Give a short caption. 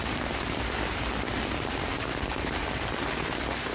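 Heavy tropical rain falling steadily on dense foliage and a wet path: an even hiss made of countless small drop impacts.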